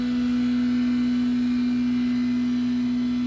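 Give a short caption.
Groundnut husk grinder machine running loudly and steadily, with a strong, even hum as peanut shells are fed into its hopper.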